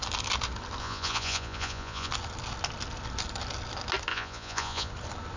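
Chewing and crunching a dry waffle cone: irregular crisp crackles, with one sharper crunch about four seconds in.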